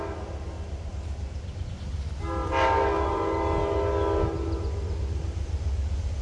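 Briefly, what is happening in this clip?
Amtrak passenger locomotive air horn sounding a multi-note chord at a grade crossing.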